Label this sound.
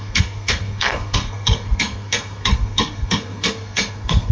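ticking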